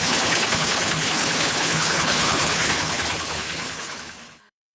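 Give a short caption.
Single-cylinder diesel engine of a walk-behind paddy tractor running with a rapid, even chug.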